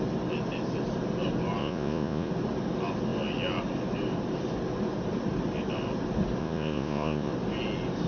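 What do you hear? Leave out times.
Steady road and engine noise heard from inside a vehicle's cab at highway speed, with a muffled voice coming and going over it.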